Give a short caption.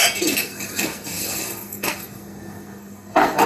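Kitchen utensils and dishes clinking and knocking.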